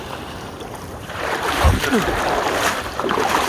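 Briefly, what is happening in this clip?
Sea water and surf washing around a person wading in the sea.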